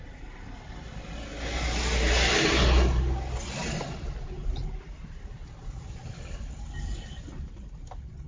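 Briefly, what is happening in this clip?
Steady road and engine rumble heard from inside a moving car.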